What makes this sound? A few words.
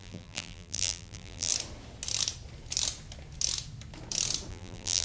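ratchet wrench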